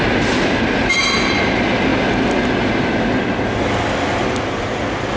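A steady mechanical rumble, with one brief high squeak about a second in.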